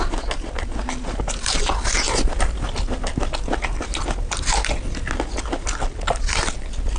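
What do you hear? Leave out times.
Raw apples being bitten and chewed.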